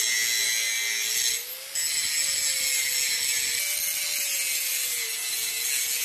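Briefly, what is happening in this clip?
Abrasive chop saw cutting through a copper-and-steel cu mai billet.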